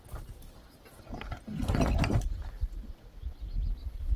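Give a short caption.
Stones knocking and scraping as loose rocks are picked up and moved on a rocky slope.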